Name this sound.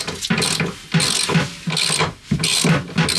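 ratchet wrench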